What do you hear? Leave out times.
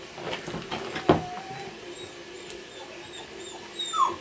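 A dog whining: a few short, high whimpers.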